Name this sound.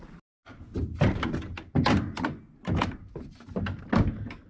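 footsteps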